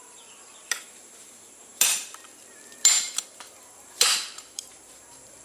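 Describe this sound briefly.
Steel blade of a handmade bone-chopping golok (cleaver) hacked repeatedly against hard rock to break it: about ten sharp, ringing clanks at uneven intervals.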